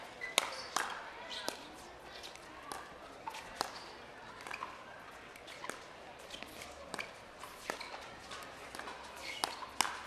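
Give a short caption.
Pickleball rally.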